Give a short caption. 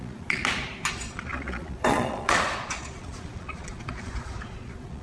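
A hand cutter snipping off the ends of cable ties wrapped around a heat-shield-covered muffler: about six sharp snaps, loosely in pairs, each with a brief metallic ring.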